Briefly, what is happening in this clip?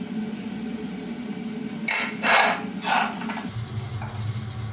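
Steel pieces clanking on a steel workbench.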